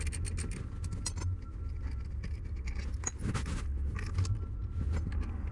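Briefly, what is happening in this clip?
Hand ratchet wrench clicking rapidly and evenly as it is worked back and forth to back out steering-column mounting bolts.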